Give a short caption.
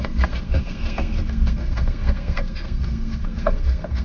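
Hand screwdriver driving screws into a car's plastic centre console, a run of small irregular clicks and scrapes over a low rumble.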